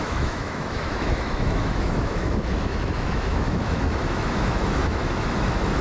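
Small surf breaking and washing up the beach, with wind buffeting the microphone as a steady low rumble.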